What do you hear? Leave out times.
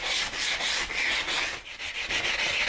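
Diamond hand pad rubbed quickly back and forth along the edge of a cured concrete worktop, an even, rhythmic scraping as the sharp edge is rounded off.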